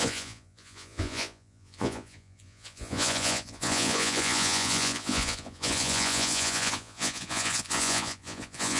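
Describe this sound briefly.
Rustling and crinkling of packaging. Magazine pages are handled, a cardboard parts box is torn open, and clear plastic bags crinkle around moulded plastic parts as they are unwrapped, with scattered knocks and clicks.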